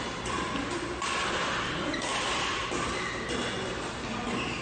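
Badminton rally: rackets striking the shuttlecock with sharp pops, several times. The loudest hits come about a second in and just after two seconds, echoing briefly in the hall.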